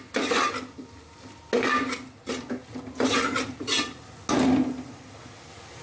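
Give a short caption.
Onions, tomatoes and green chillies sizzling as they fry in an aluminium pot, stirred with a spoon.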